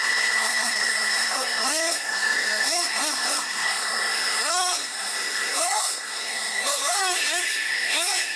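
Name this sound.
nitro RC engine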